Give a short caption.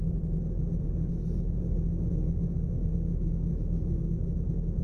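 Steady, loud, low rumble with no breaks or distinct events.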